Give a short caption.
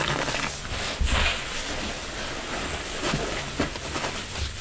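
Wet block sponges being squeezed and rinsed.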